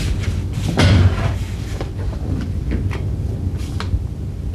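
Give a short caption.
Handling sounds at a wooden desk: a string of short knocks and clicks.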